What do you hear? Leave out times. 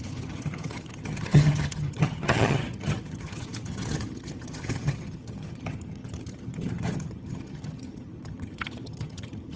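Cellophane wrapper and a thin clear plastic tray crinkling and crackling as they are handled and opened, with a few louder crackles and knocks among the steady rustle.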